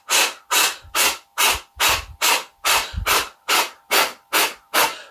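A woman blowing short, sharp puffs of air through pursed lips in a steady rhythm, about two and a half a second, some fifteen in a row. It is a diaphragm warm-up for singing.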